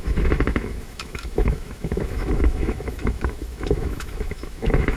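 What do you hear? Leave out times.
Scraping, rustling and scattered clicks from a climber sliding down rock on his seat: trousers and gloves rubbing on the stone and a trekking pole tapping against it, picked up by a body-worn GoPro Hero3, over a low wind rumble on the microphone.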